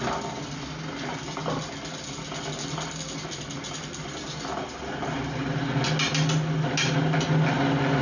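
Electric fan's motor humming noisily and growing louder, with a few clicks or rattles about two-thirds of the way through. The fan is faulty: the owner suspects a failing motor coil, as it gives off a burnt smell when left running.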